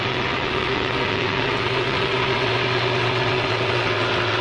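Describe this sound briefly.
Sonalika Sikander tractor's diesel engine running hard under load in a tug-of-war pull.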